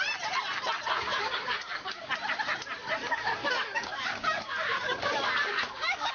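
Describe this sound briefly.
A crowd of children and onlookers laughing, shrieking and chattering all at once, with many voices overlapping.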